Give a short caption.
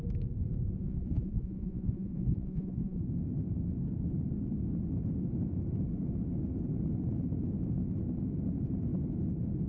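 Cabin sound of an Airbus A330-300 landing: a steady rumble of engines and airflow on short final.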